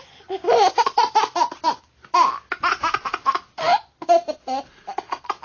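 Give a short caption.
A baby laughing in repeated high-pitched bursts of giggles.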